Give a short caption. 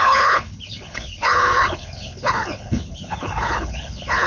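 Chickens calling.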